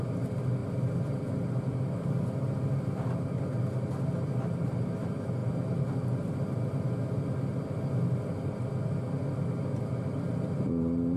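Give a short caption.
Steady, even hum with a low droning noise from the electric cooktop heating the pot of cream stew at a simmer.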